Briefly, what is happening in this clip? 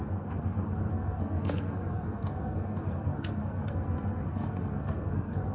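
Close-up eating sounds: soft clicks and squishes of dried fish and rice being picked apart with the fingers and chewed, scattered over a steady background hum.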